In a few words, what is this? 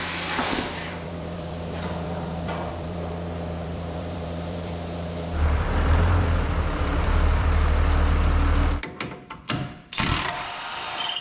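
power saw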